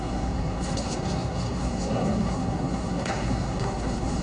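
Meeting-room background: a steady low hum under light rustling and small taps, with one sharp click a little over three seconds in.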